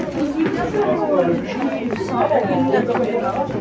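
Indistinct chatter: several people talking at once, their overlapping voices unclear.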